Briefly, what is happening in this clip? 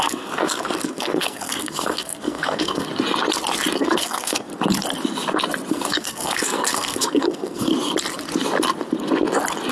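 Continuous crunchy chewing and biting, like an animal grazing on grass, made of many quick crackling clicks.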